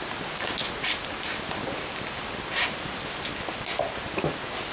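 Eight-day-old Rhodesian Ridgeback puppies suckling at their mother: scattered soft wet smacks and clicks from their mouths, with one sharper click just before four seconds in.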